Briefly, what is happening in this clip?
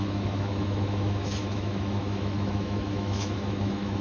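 Steady low electrical hum, with a few short light clicks and rustles of handling scattered through it.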